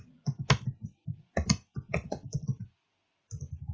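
Computer keyboard being typed on: a quick string of keystroke clicks, breaking off briefly about three seconds in before a few more keys.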